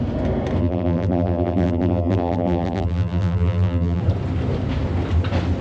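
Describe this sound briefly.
Passenger train running on the rails, heard from inside a carriage.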